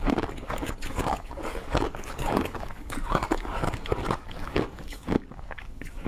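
Ice chunks dusted with matcha and milk powder being chewed close to a lapel microphone, with loud, irregular crunches about two a second.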